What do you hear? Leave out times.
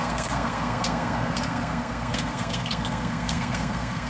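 .45 ACP cartridges being pressed one by one into the Llama Minimax's magazine: a series of irregular short metallic clicks, over a steady low rumble.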